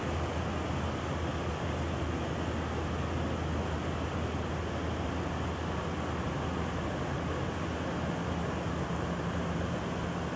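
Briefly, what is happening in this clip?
Fast-flowing river water rushing, under the steady drone of a New Holland combine harvester's engine as the machine wades through the current.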